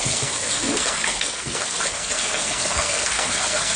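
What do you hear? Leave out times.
Water gushing out of a large corrugated hose onto the concrete floor of a flood-test tank.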